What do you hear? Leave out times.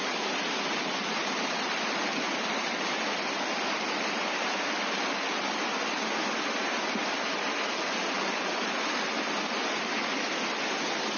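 Muddy floodwater rushing and churning in a fast current, a loud steady roar of water.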